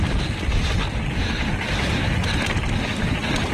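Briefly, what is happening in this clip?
Wind rushing over the microphone as a mountain bike rolls fast down a packed-dirt flow trail, with its tyres rumbling over the dirt.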